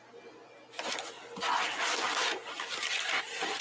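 Sketchbook being shifted and handled on the table: paper and card scraping and rustling in uneven strokes from about a second in, with a sharp knock near the end.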